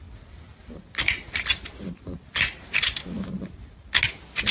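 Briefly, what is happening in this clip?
Green plastic toy crocodile clacking.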